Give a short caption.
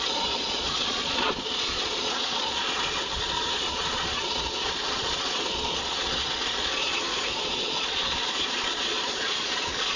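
Garden-hose spray nozzle jetting water into a furnace's sheet-metal blower housing and squirrel-cage blower wheel, a steady hiss and splash as the clogged wheel is washed out.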